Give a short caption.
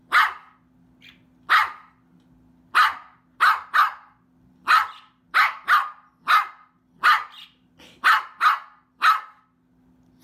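Small white spitz-type dog barking at a budgerigar on the floor.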